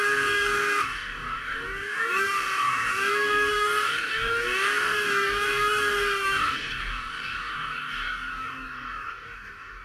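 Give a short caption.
Snowmobile engine running hard through powder snow, its pitch repeatedly rising and falling with the throttle.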